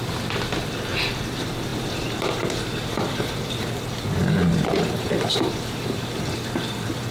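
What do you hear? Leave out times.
Clear plastic storage tubs being handled and their lids fitted and pressed shut: a scattered series of sharp plastic clicks and knocks.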